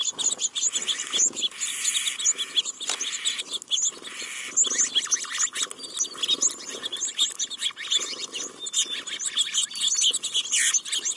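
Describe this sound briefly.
A flock of small songbirds, house finches and sparrows, chirping and twittering continually as they feed close by, with many quick, scattered ticks mixed in.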